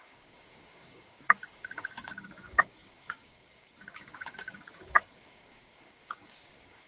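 Two short bursts of clicking and tapping on a computer keyboard, each opening and closing with a sharper click, then one more click near the end.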